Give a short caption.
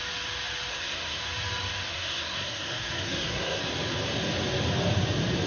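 Makita trim router on a CNC machine running steadily as it carves wood, with a thin steady whine.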